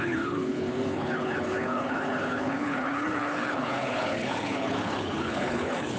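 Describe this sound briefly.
Several modified race cars running laps on a dirt oval. Their engines overlap and rise and fall in pitch continuously as the cars accelerate and pass.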